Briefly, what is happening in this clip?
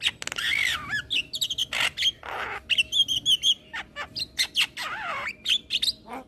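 Young male Javan myna calling busily: a fast, varied string of bending whistles, harsh squawks and quick runs of clicking chatter.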